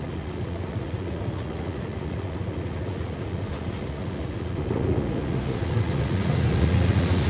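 Caterpillar C13 ACERT diesel engine of a 2009 NABI 40-SFW transit bus, heard from the rear seats inside the bus. It runs steadily, then gets louder from about halfway through as the engine works harder.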